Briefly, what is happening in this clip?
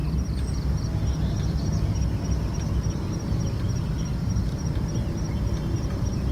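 Insects chirring outdoors, a faint steady high pulsing trill over a low rumble.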